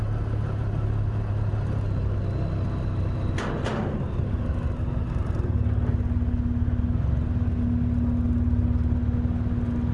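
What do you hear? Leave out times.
Honda VFR1200X's V4 engine running at low speed as the motorcycle rides slowly up a steel ferry ramp and onto the vehicle deck.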